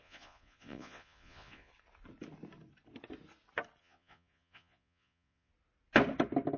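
Wooden pallet being pried apart by hand: light knocks and scrapes of wood and tools, then a much louder burst of wood noise about five and a half seconds in and a short sharp hit near the end.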